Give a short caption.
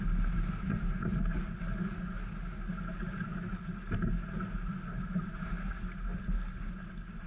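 Water rushing and splashing along the hulls of a trimaran sailing briskly, with wind buffeting the microphone. The loudness rises and falls unevenly.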